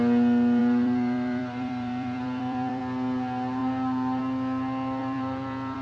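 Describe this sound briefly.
Arctic Cat Alpha snowmobile's C-TEC 800 two-stroke twin held at full throttle on a dyno during a power sweep. Its steady high-pitched note climbs slowly as the engine pulls from about 6,800 to 8,200 rpm under load.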